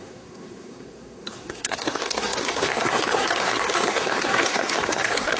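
Audience applauding. It breaks out about one and a half seconds in after a quiet hush, as a dense patter of many hands clapping that carries on steadily.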